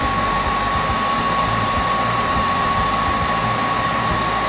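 Paint-stripping heat gun blowing a steady stream of hot air onto a laptop motherboard chip to reflow its solder, with a thin constant whine over the rush of air.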